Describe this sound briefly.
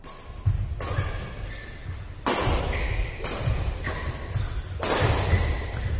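Badminton rally in a large echoing hall: several sharp racket strikes on a plastic shuttlecock, over players' footsteps thudding on the court.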